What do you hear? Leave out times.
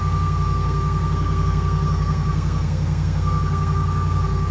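Ford E-Series van engine idling with the hood up, with a steady high-pitched whine over the deep engine note: the whining noise being listened for.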